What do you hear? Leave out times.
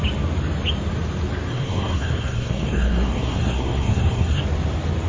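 Insects trilling steadily in a high, fast-pulsing drone.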